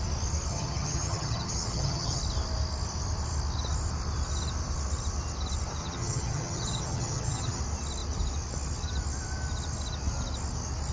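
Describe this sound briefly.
Insects trilling steadily at a high pitch, pulsing in a regular rhythm, over a steady low background rumble.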